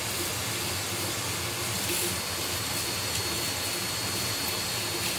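Steady low hum and hiss of background noise, with a few faint short clicks.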